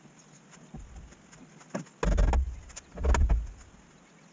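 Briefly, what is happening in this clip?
Irregular knocks and clatter of long metal bar clamps being handled against a wooden table frame during a glue-up, ending in a few heavy thumps.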